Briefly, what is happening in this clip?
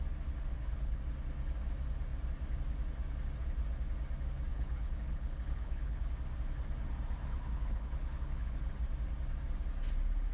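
Steady low rumble of vehicle engines idling in stopped traffic, a large truck among them close alongside.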